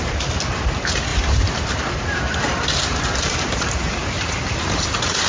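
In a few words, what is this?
rooster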